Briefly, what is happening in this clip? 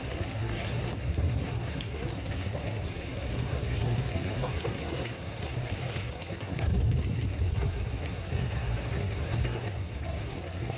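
Heavy rain falling steadily on a tile roof.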